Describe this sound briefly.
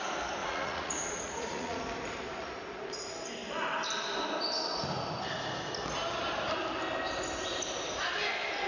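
Futsal play on a wooden hall floor: players' shouts and calls echoing in a large sports hall, with the ball thudding as it is kicked and bounces.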